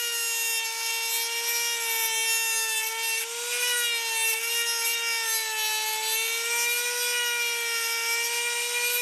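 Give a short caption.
Dental lab rotary handpiece with an acrylic bur grinding down the acrylic of a Bionator orthodontic appliance, running at a steady high whine.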